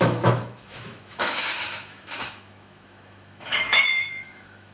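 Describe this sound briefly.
Glassware being handled at a kitchen wall cupboard: a few knocks and scrapes.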